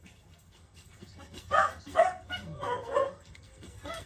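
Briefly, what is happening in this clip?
Small dogs, a Pomeranian among them, barking in short, high yaps.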